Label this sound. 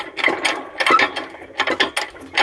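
crane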